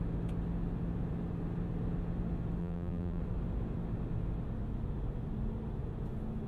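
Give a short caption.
Cabin sound of a 2023 Chevrolet Silverado ZR2 Bison driving on a country road: the 6.2-litre V8's low drone under steady tyre and road noise. The engine note shifts in pitch a few times as the truck slows and picks up speed.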